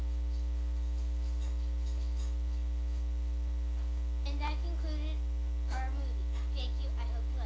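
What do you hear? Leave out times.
Loud, steady electrical mains hum with a ladder of even overtones, unbroken across the whole stretch.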